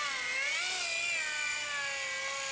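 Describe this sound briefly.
Model helicopter's motor and rotors whining in flight, converted from a coaxial Graupner Koala to a single fixed-pitch main rotor with a driven tail rotor. The whine keeps rising and falling in pitch as the rotor speed changes, which is how a fixed-pitch helicopter climbs and descends, over a steadier high tone.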